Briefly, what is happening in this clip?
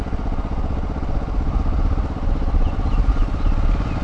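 Yamaha motorcycle's engine running at low town speed, heard from on the bike as a steady low rumble with wind and road noise.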